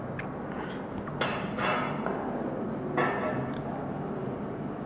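A cloth wiping a whiteboard: two short rubbing strokes, about one and a half and three seconds in, with a few faint clicks.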